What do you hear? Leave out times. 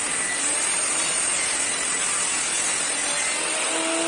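Table saw running and cutting a wooden board, its pitch lines rising and dropping as the blade takes the wood.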